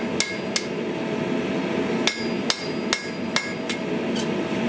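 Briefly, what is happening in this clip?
Hand hammer blows on a glowing steel sword blade.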